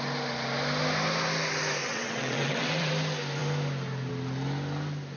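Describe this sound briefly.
WWII-era military truck engine driving past close by on a muddy track, its note rising and falling as it pulls through.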